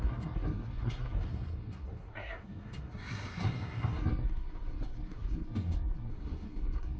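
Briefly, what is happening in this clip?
Enoshima Electric Railway (Enoden) train running, heard from aboard: a low rumble of wheels on the rails with a steady motor hum.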